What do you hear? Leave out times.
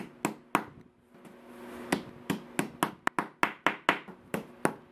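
Wooden mallet tapping a small chisel into an oak log slice.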